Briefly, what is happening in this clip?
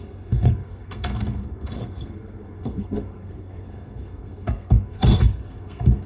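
Clicks and knocks of handling at a Breville BES870 espresso machine.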